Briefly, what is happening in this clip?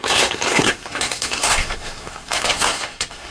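A paper padded envelope and a plastic mailing bag crinkling and rustling in irregular crackles as they are handled and opened.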